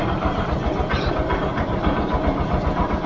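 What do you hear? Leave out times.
Motorcycle-and-sidecar tricycle engine idling steadily, its quick even firing pulses running throughout.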